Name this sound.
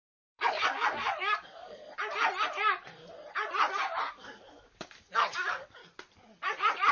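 dog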